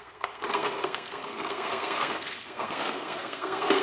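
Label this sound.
clay pellets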